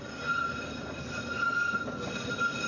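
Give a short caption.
HTM 1024, a Hague PCC tram, running round a tight curve.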